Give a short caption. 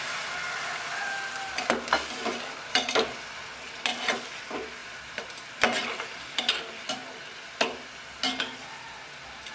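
Coconut milk simmering and sizzling in a pot with a steady hiss, while a metal spoon stirs through the snails and vegetables.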